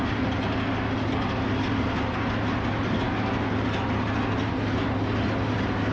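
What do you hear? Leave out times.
Hitachi Zaxis 220 excavator's diesel engine running steadily, a constant low drone that does not rise or fall.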